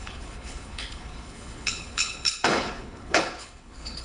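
Metal transmission parts handled on a metal workbench: a few short ringing metallic clinks about two seconds in, then two heavier knocks as an aluminum clutch drum is set down on the bench.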